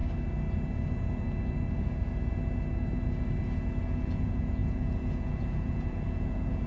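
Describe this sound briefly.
Ship's engine running steadily: a low rumble with a constant multi-tone hum.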